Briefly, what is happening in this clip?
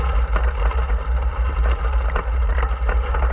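Wind buffeting the microphone of a handlebar-mounted camera, together with bicycle tyres rolling over a gravel path.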